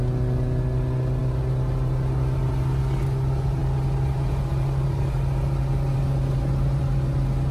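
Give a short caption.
VW Beetle's Type 4 2.7-litre air-cooled flat-four with a 4-2-1 exhaust cruising at highway speed, heard from inside the cabin as a steady drone over road noise.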